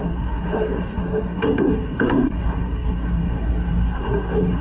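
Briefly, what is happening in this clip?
Plastic ladle knocking and scraping against a cooking pot and a plastic bowl while scooping boiled broccoli and carrots.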